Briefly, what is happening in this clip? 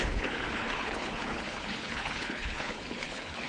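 Mountain bike riding down a dirt singletrack: wind buffeting the camera microphone over the hiss of the tyres on the dirt, with a few sharp clicks of the bike rattling over bumps.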